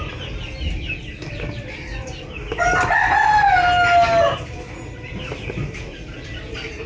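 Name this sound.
rooster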